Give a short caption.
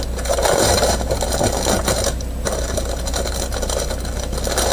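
Thin plastic packaging rustling and crinkling in irregular bursts as a bag of diamond painting drill packets is handled.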